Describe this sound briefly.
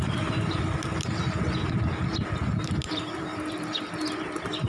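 Wind buffeting the microphone of a bicycle moving along a road: a gusting rumble, with scattered sharp clicks and rattles.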